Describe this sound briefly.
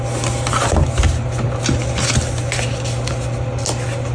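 Paper being handled and folded on a journal: scattered rustles with light taps and clicks, over a steady low hum.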